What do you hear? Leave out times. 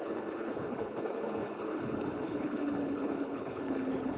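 Wind and riding noise from an e-bike on the move.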